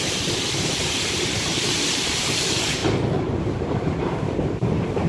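Steam hissing loudly from steam locomotive 50 3648 as it rolls, cutting off suddenly about two and a half seconds in. After that the locomotive's lower rumble and rattle over the track carry on.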